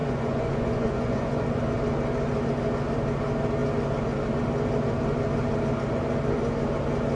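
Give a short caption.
Ceiling light-and-fan combo unit running: a steady motor hum with a constant whir of air.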